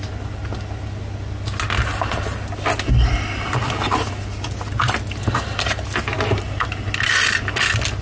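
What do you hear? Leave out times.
Paper strips being handled and stuck together with a SNAIL tape runner.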